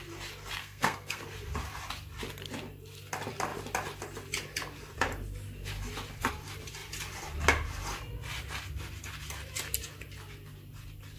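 A metal spoon pressing and scraping a crushed-Oreo and butter crumb base into a metal springform pan: irregular soft clicks and scrapes, with a louder knock about seven and a half seconds in, over a low steady hum.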